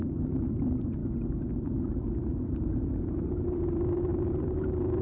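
Ambient drone soundscape: a low, steady rumble under a couple of sustained held tones, with scattered faint crackles; the higher held tone grows stronger about two-thirds of the way through.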